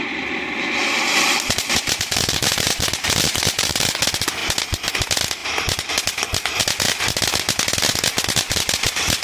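Ground fountain firework spraying with a steady hiss, then from about one and a half seconds in breaking into a dense, rapid crackling of many sharp pops that keeps on.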